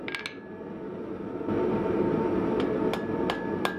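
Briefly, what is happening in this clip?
Blacksmith's hammer striking red-hot steel on an anvil.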